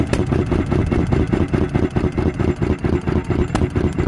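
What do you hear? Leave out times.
IHC Mogul 1 hp hit-and-miss gas engine running with a rapid, even clatter of firing and valve gear. It runs way too fast and not very well.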